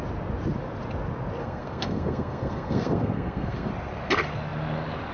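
Stunt scooter wheels rolling over skatepark concrete, with sharp clacks of the scooter hitting the ground about one and a half seconds in and, loudest, about four seconds in. The sound cuts off suddenly near the end.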